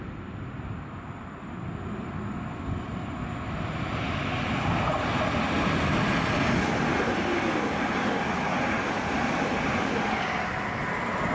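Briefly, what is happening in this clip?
A train passing on the line.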